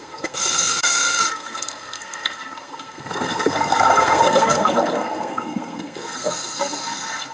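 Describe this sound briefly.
Scuba regulator breathing underwater: a short hiss as air is drawn through the demand valve.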